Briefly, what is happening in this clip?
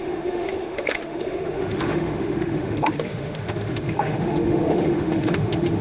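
Small lake waves lapping and splashing against shoreline rocks, a wash that swells and eases, with frequent short, sharp splashes.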